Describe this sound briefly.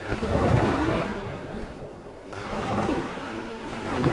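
Small waves breaking and washing up on a sandy beach.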